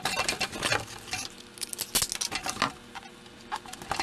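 Hands taping a lens into a hole in a cardboard box: scratchy rustling of tape and cardboard with sharp clicks and crackles in irregular bursts, busiest in the first half.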